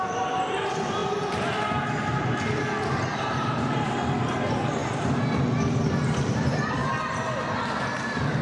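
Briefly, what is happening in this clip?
Game sound of an indoor futsal match: players' and spectators' voices echoing in the hall, with the ball being kicked and bouncing on the wooden court.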